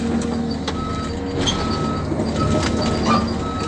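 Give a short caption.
Forestry harvester's engine and hydraulics working steadily, heard from inside the cab while the harvester head handles a tree.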